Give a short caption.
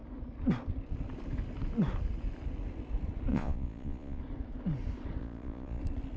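Mountain bike rolling fast down a dirt singletrack, heard from the bike: wind rushing over the microphone and the tyres running on the dirt with a steady hum.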